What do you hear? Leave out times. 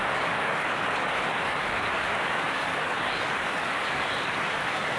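Heavy rain pouring steadily onto broad leaves and plants, a dense, even patter with no break.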